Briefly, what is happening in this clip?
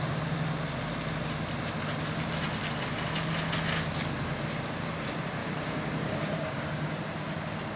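Pickup truck wading through deep floodwater: a steady engine hum under the rush and splash of water pushed aside by the wheels.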